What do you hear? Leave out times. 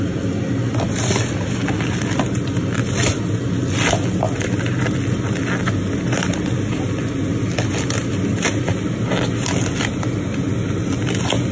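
Kitchen sounds.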